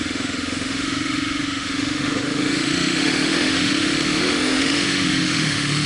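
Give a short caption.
Motorcycle engine heard from the rider's seat, its revs rising and falling as the bike speeds up and slows, under a steady rush of wind noise.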